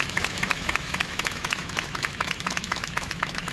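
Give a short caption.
Audience applause in an ice rink: many hands clapping at a fairly even level, the separate claps distinct.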